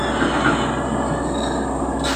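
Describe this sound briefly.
CAT hydraulic excavator's diesel engine running steadily.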